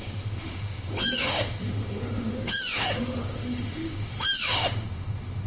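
Young Alexandrine parakeets calling: three short, harsh squawks about a second and a half apart, each rising and then falling away in pitch. A steady low hum runs underneath.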